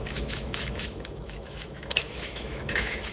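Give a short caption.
Keto pizza being cut into squares: quiet, short scraping strokes of a blade through the crust, with a few sharper clicks.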